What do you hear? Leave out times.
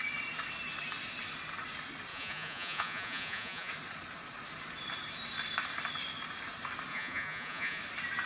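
Steel multitool being handled: small metallic clicks and rustles as the blade and pliers are worked.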